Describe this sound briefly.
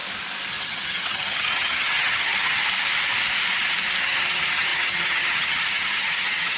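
KATO N-gauge 683 series 4000 'Thunderbird' model train running on the layout's track.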